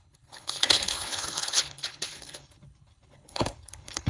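Paper rustling and crinkling as a cut-out paper phone case is handled, for about a second and a half, then a single light tap about three and a half seconds in.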